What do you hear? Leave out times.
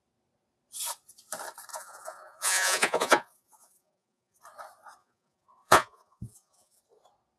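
A Blu-ray case and its cardboard slipcover being handled: card and plastic rustle and slide in separate bursts, with a few sharp clicks from the plastic case.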